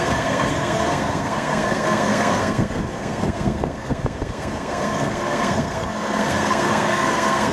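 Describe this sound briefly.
A 1970s Singer outdoor air-conditioning condenser unit running: a steady hum from its compressor and fan with several constant whining tones on top, an unusual noise for this kind of unit.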